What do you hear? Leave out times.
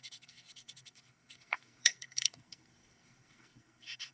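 Pastel pencil scratching on paper in runs of short, quick strokes, faint.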